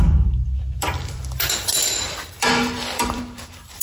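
A ratchet and socket working on the torsion-bar key adjusting bolt, run in a little further to set front ride height. After a short first sound, about half a dozen sharp metal clicks come at irregular spacing.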